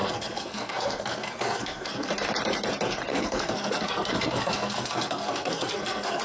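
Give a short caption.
Circular knitting machine clattering rapidly as its needles run round the ring.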